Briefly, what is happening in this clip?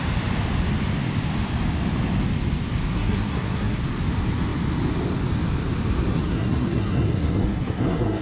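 Wind buffeting the microphone as a low, gusty rumble over the hiss of ocean surf on the beach.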